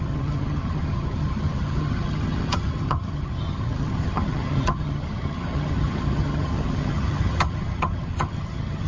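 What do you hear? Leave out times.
Cleaver chopping meat on a wooden block.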